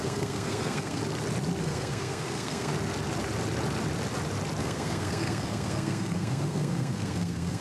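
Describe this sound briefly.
Honda Gold Wing touring motorcycles passing at low speed with their engines running, over the steady splash of a fountain. Engine pitch rises and falls briefly.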